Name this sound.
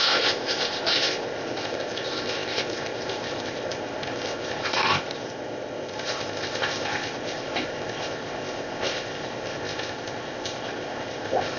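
stock pot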